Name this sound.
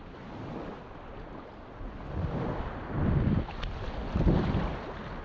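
fish splashing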